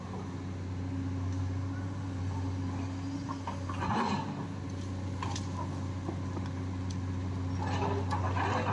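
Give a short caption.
Komatsu hydraulic excavator's diesel engine running steadily under load. Over it come a scattering of sharp cracks and knocks as the bucket digs into the earth bank and tears out a tree with its roots.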